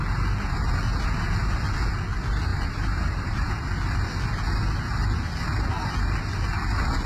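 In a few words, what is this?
tractor engine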